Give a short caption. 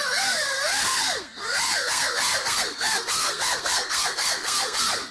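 Small FPV quadcopter's brushless motors and propellers whining, the pitch swinging up and down constantly with the throttle.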